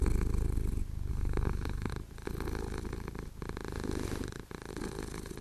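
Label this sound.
cat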